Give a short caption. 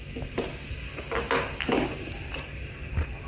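Irregular light knocks and clicks in a room.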